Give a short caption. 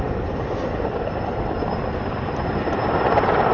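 Sikorsky S-64 Air-Crane firefighting helicopter in flight.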